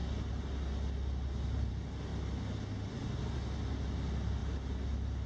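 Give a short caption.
Passenger tour boat under way: a steady low rumble of its engines under the rushing of the wake water churned up behind it.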